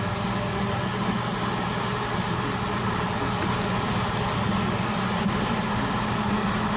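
Excalibur food dehydrator running on a drying cycle: its fan gives a steady hum and whir of moving air. There is a single light tap about five seconds in.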